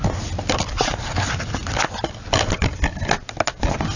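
Plastic DVD cases and a paper booklet being handled: a string of sharp clicks and knocks as a case is closed and set down and the next one picked up, the loudest knock about three seconds in.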